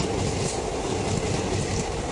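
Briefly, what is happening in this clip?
Passenger train hauled by an electric locomotive passing close alongside: a steady loud rumble of the coaches, with the clickety-clack of wheels over the rail joints.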